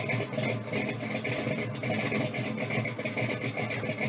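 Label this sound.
car engine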